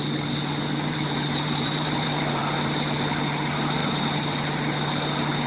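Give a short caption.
A faint, steady low hum under even hiss, with no change and no sudden sounds.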